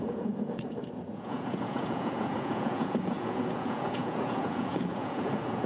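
Steady running noise inside a moving train carriage, a dense rumble with faint ticks, growing louder about a second in.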